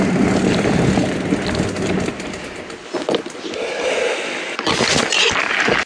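LaMere Diode e-mountain bike ridden along a dirt forest trail: tyres rolling and the bike rattling, with a run of sharp clatters over bumps in the last couple of seconds.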